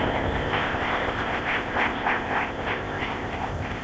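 Audience of schoolchildren clapping in a hall: a dense, even patter of many hands that thins out near the end.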